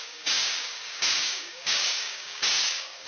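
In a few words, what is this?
steam locomotive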